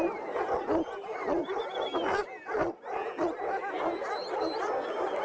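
A large group of farm dogs barking and howling together, many rising and falling howls overlapping with sharp barks and yelps.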